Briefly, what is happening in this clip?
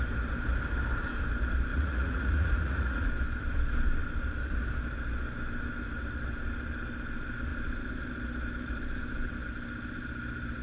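Honda CBR1000RR's inline-four engine running at a steady speed under wind noise.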